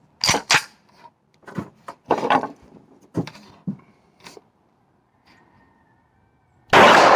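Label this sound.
pistol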